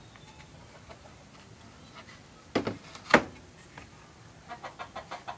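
Two sharp wooden knocks about half a second apart, then a quick run of light clicks and taps near the end, as a small wooden compartment box frame is handled and set down on a wooden workbench.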